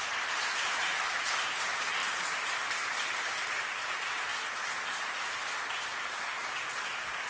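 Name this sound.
audience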